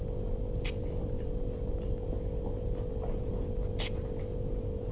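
Someone eating dahi golgappe, the crisp puri shells filled with yogurt: chewing with a few sharp crunches, over a steady hum.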